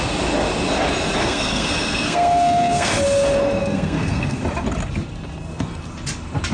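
New York City subway train pulling into the station and braking. Its rumble swells to a loud rush about two and a half seconds in, with a steady whine that steps down in pitch. It then quiets, with a few clanks, as the train slows to a stop.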